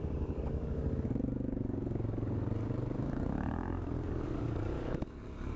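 Adventure motorcycle engine running under changing throttle, its note rising and falling. About four and a half seconds in there is a sharp click, and the engine briefly drops off before picking up again.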